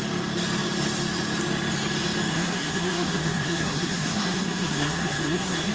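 A steady low machine hum that holds unchanged throughout, with no knocks or breaks.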